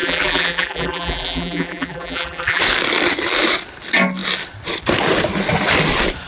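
Plastic packaging crinkling and rustling in uneven bursts as packed parts are handled inside a cardboard box.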